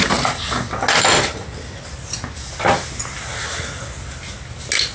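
Plastic model-kit parts being handled: four short clicks and rustles, the one about a second in lasting longest.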